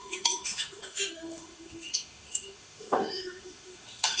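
Someone eating at the table close to the microphone: scattered small clicks and taps with mouth sounds, and a soft thud about three seconds in, over a faint steady room murmur.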